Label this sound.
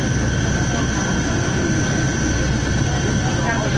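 engine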